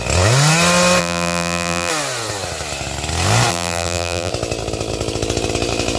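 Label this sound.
chainsaw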